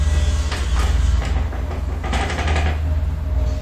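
Hand-crank winch on a bow-drawing jig being turned to let the bow back down, its gears giving a fast clatter of clicks in two spells. A steady low hum runs underneath.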